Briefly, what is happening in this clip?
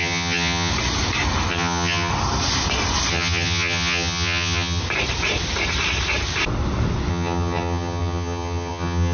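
Instant noodles sizzling and steaming in a hot wok while a metal spatula clinks and scrapes against the wok in quick, irregular strokes as they are stir-fried, over a steady low rumble.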